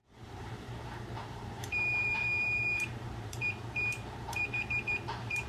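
Multimeter continuity beeper sounding as the test probes touch the terminals of a microwave door micro switch. There is one steady beep of about a second, then seven short beeps at the same pitch. The beep signals that current passes through the switch.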